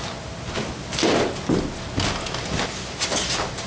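A few irregular knocks and scuffs of movement on a theatre stage, the loudest about a second in.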